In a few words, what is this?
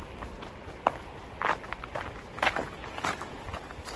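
footsteps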